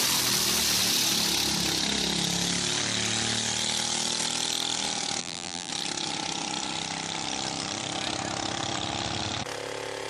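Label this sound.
tractor engine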